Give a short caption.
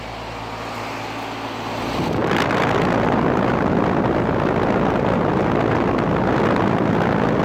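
Aire-Flo heat pump outdoor unit running in cooling mode: a steady hum of compressor and condenser fan with low steady tones.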